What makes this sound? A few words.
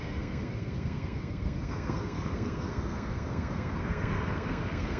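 surf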